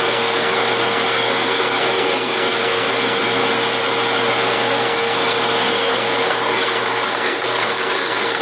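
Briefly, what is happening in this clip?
Benchtop bandsaw running steadily with a constant motor hum and whine, its blade cutting small walnut blocks.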